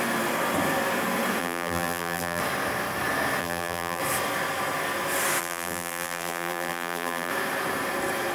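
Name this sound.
machinery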